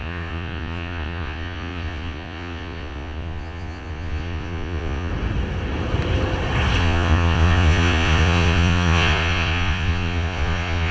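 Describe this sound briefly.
Twin-engine jet airliners at close range.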